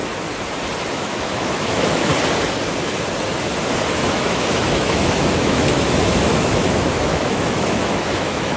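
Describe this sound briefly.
Small sea waves breaking and washing in the shallows.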